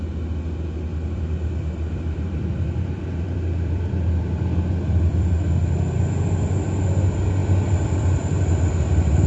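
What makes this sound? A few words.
truck engine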